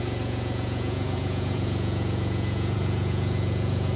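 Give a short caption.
2004 Honda Odyssey's V6 engine running at low speed as the minivan pulls into the garage. It grows steadily louder as the van comes closer, and its pitch shifts a few times.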